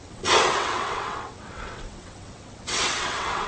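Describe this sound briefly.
A man breathing hard in time with slow bodyweight sumo squats.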